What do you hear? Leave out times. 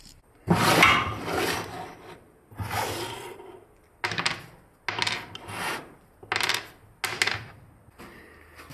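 A series of short scraping strokes on wood.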